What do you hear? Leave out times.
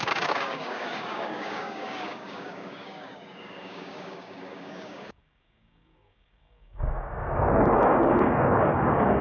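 Cesaroni M2250 high-power solid rocket motor firing at liftoff, heard in clips from more than one camera. Each clip opens with a sudden loud roar.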